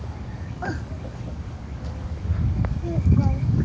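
A toddler's short vocal sounds and squeaks over a low rumble that grows louder in the last second and a half.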